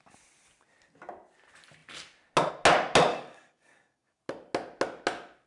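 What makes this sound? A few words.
wood knocks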